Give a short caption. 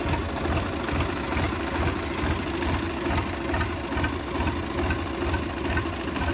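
Swaraj 855 FE tractor's three-cylinder diesel engine idling steadily, with an even, rapid diesel clatter.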